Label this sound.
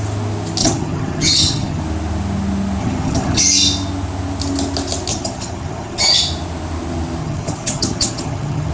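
lorikeet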